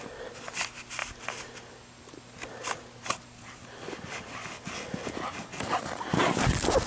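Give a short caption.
Scattered crunching steps in fresh snow.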